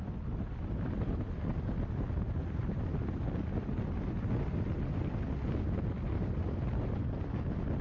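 Wind noise on the microphone over the steady low road and engine noise of a car driving, even and unbroken throughout.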